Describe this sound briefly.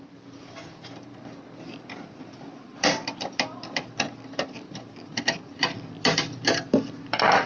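Sharp clicks and light metallic knocks from handling a Dahua DVR and its sheet-metal cover.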